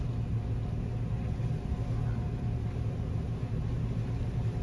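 Old combine harvester running steadily while harvesting soybeans: a deep, constant machine hum with a faint steady whine, heard from inside the cab.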